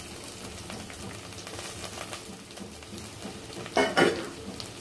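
Chopped onions sizzling and crackling in hot oil with curry leaves in a steel pressure cooker, with one brief louder burst about four seconds in.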